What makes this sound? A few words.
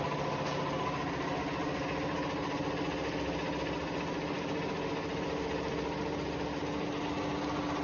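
die-cutting machine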